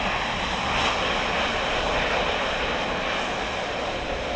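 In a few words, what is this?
jet engine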